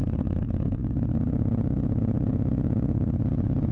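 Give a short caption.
Triumph Scrambler 1200 XC's 1200 cc parallel-twin engine and exhaust running steadily at road speed.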